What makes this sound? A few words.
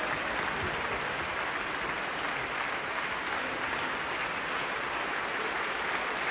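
audience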